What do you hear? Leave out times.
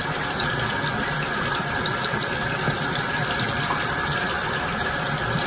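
Water running steadily from a tap into a sink, used to wet the face.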